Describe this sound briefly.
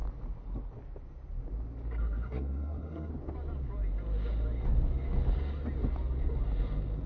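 Low, steady rumble of a car's engine and tyres heard from inside the cabin while driving on a city street, rising and falling a little with speed, with a few faint clicks.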